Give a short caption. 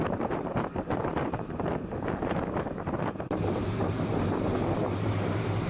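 Motorboat engines running at speed as a steady drone, with wind buffeting the microphone and water rushing past the hull.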